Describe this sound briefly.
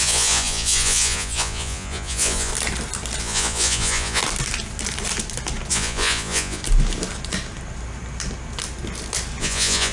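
Foil wrapper of a trading card pack crinkling and tearing as it is worked open by hand.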